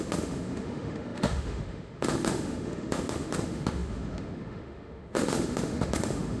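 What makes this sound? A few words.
fireworks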